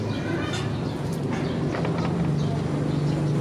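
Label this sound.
engine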